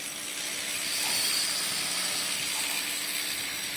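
Construction hoist's electric rack-and-pinion drive running steadily, with a faint motor hum, as the car travels along the toothed mast while it is being greased.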